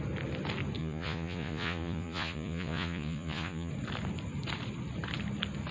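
Footsteps of a person walking on a hard path, a few irregular steps a second, with handling noise from the phone that is filming.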